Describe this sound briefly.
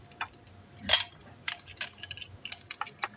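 Plastic parts of a battery-powered toy train clicking, tapping and rattling as they are handled and fitted together, in scattered small clicks.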